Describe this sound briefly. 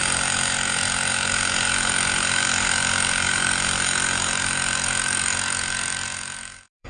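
Milwaukee M18 cordless SDS-Max rotary hammer with a ground-rod driver attachment hammering a 10-foot copper ground rod into the ground.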